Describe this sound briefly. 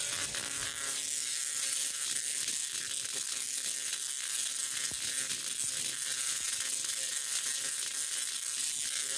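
Tesla coil discharging continuous electric arcs into the air: a steady, loud buzzing crackle of sparks, with a faint pitched hum underneath.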